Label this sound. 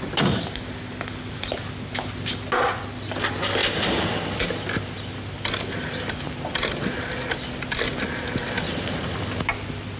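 clock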